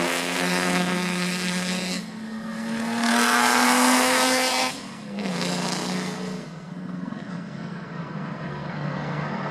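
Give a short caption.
Historic Grand Prix racing cars running past one after another, their engines climbing in pitch as they accelerate and dropping back at each gear change.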